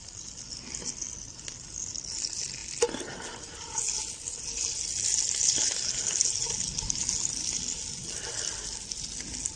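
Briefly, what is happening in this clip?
Burger patties sizzling as they fry in hot fat in a cast-iron Dutch pot.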